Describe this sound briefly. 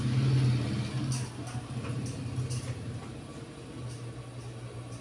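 Paper pages of an instruction booklet being handled and turned, with short rustles and crinkles, heard over a steady low hum.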